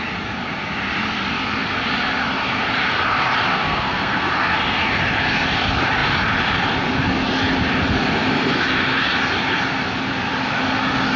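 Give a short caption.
Airliner engines running.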